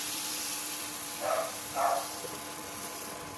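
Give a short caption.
Palappam batter sizzling in a hot appam pan as the pan is swirled to spread it, the hiss slowly dying down.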